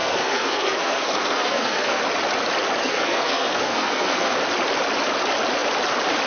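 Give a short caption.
Small woodland creek running and splashing over rocks and little cascades, a steady rush of water.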